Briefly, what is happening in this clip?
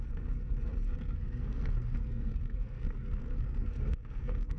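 Off-road vehicle's engine running steadily while driving over a rough dirt track, with continual knocks and rattles from the bumpy ground.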